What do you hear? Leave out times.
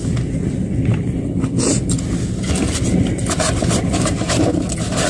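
Vehicle noise.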